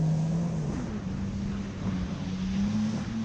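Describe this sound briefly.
Yamaha VX Deluxe personal watercraft engine running under way, its note shifting up and down several times with the throttle, over the hiss of water rushing past the hull.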